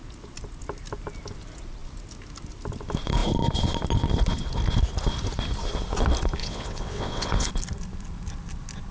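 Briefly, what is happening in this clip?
Baby European hedgehogs chewing and smacking wet food from a plate, a quick run of small wet clicks.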